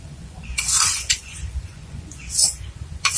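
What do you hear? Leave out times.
A metal spoon scooping coarse salt from a container and tipping it into a glass bowl, spoonful by spoonful, for pickle brine. About five short, separate scraping rustles.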